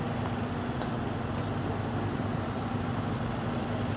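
Steady outdoor street noise around a large crowd on foot: an even low rumble and hum with no single event standing out.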